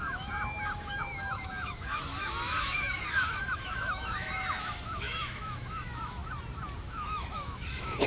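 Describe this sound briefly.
Birds calling.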